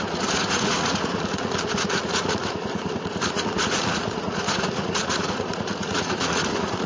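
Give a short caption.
Small engine of a rail motorcar running steadily as it travels along the track, under a steady rushing noise.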